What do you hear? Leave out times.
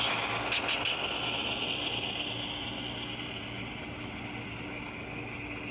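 HO scale model freight train rolling past.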